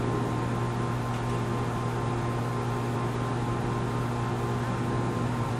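Steady machine hum: a strong low drone with a few fixed higher tones over an even hiss, unchanging throughout, like a motor or fan running continuously.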